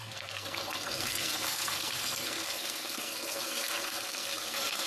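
Whole black pomfret sizzling and crackling as it goes into very hot deep-frying oil. The hiss swells over about the first second, then holds steady.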